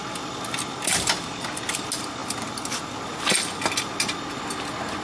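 Sharp metallic clinks and jangles, about six spread over a few seconds, from a tow truck's wheel-lift strap and its metal hook being handled at a car's front wheel.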